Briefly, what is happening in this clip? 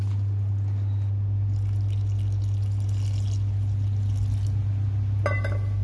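Wire hand whisk beating wet chocolate cake batter in a plastic bowl.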